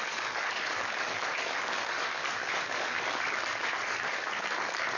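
Audience applauding steadily: many people clapping, a dense even patter at a constant level.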